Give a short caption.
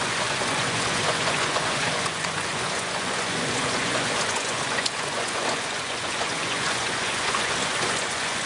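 Steady rain falling in a summer storm: an even hiss of drops with small ticks of drops hitting surfaces.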